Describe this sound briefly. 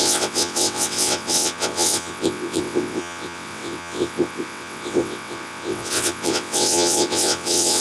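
Computer keyboard typing and mouse clicking.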